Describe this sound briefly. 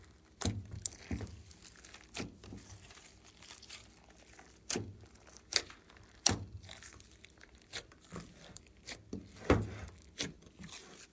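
Hands squeezing, kneading and stretching glossy slime mixed with sequins and glitter: irregular sticky pops, clicks and crackles from trapped air, with a couple of louder squelches along the way.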